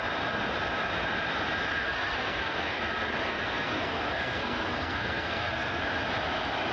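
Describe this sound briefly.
Loud, steady roar of F-35A Lightning single-engine fighter jets, with a thin high whine held over it.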